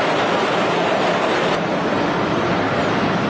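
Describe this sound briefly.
Suspended monorail car running along its overhead beam: a steady rushing noise with wind on the microphone.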